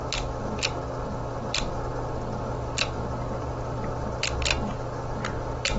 Sound effects > Objects / House appliances
MACHAppl-Blue Snowball Microphone Hair Dryer, Cool Button, Pressing Nicholas Judy TDC
Someone pressing on a cool button of a hair dryer.
Blue-brand, Blue-Snowball, button, cool, foley, hair-dryer